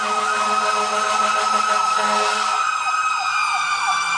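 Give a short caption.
Fire truck sirens sounding.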